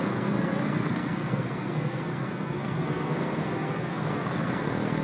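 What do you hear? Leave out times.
Car alarm sounding over steady city traffic. It gives five slow rising-and-falling whoops.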